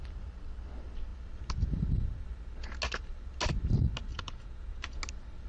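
Typing on a computer keyboard: scattered single keystrokes and short quick runs of key clicks, fairly faint. A soft low thump comes about one and a half seconds in and another about three and a half seconds in.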